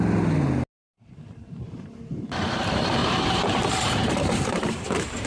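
A passing road vehicle's engine hum, dropping slightly in pitch, cut off suddenly about a second in. After a short silence comes a steady rushing noise with a few sharp knocks.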